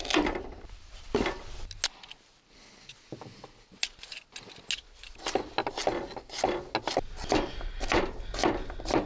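Knife chopping vegetables: a few separate cuts, then a steady run of chops at about three a second through the second half.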